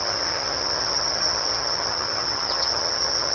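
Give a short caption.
A chorus of insects trilling steadily on one high pitch.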